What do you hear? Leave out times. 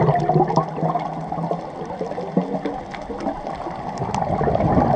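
Scuba regulator breathing heard underwater.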